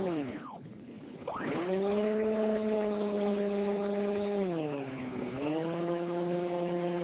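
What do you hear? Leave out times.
Zagi flying wing's motor and propeller running with a loud, steady buzzing whine.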